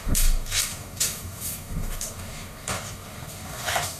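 Trading cards being handled and flicked through by hand: a string of short, crisp clicks and rustles, the loudest about a third of a second in, with smaller ones roughly every half second after.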